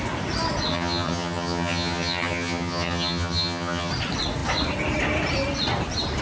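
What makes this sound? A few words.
bird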